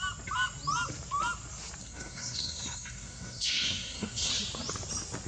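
Birds calling outdoors: a short rising chirp repeats about once a second, three quick warbling calls come a second or two in, and a louder harsh cry comes about three seconds in.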